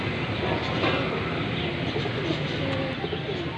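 Domestic pigeons cooing, several short rising-and-falling coos over a steady outdoor background noise.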